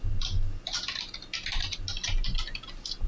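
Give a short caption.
Typing on a computer keyboard: an irregular run of key clicks.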